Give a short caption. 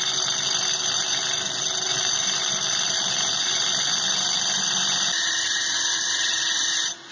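Cordless drill spinning a small diamond cutoff wheel that grinds a straight slot across a steel countersink tip.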